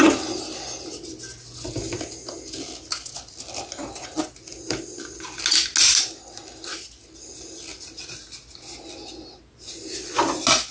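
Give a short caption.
Handling noise of a small diecast model airplane being turned over in the fingers: quiet rubbing broken by a handful of sharp clicks and taps as its parts knock against fingers and a plastic stand.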